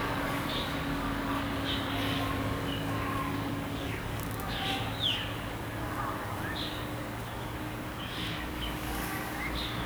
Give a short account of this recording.
Birds singing, Traffic Sound, Zoom H2n MS +XY